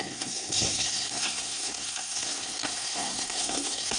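Hot oil with garlic and onion in a wok, sizzling up sharply about a second in as raw seafood chunks are tipped in from a plastic bowl, then frying steadily. Scattered knocks and clicks come from the pieces landing and being moved about in the pan.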